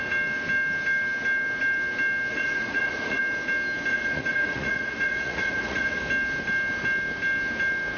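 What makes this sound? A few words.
crossing bell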